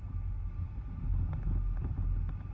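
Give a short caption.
Vehicle tyres rolling over a rough dirt road, picked up by a camera on the front bumper: a heavy low rumble with scattered ticks of grit and stones.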